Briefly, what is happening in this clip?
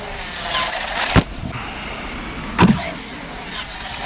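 Brushless electric motors of 6S RC stunt trucks whining up and down in pitch as they accelerate and let off.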